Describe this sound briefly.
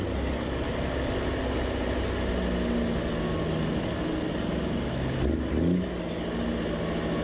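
Straight-piped Detroit Diesel Series 60 inline-six in a Kenworth truck running under load on the road. Its exhaust pitch climbs and drops back several times as it pulls up through the gears.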